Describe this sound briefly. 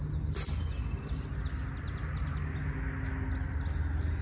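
Songbirds trill and chirp over a steady low outdoor rumble.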